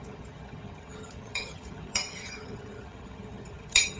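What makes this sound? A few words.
spoon and bowl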